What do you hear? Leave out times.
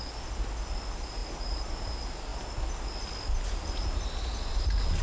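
Insects trilling steadily in the woods.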